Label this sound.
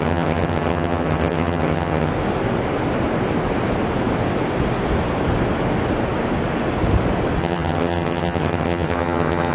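floodwater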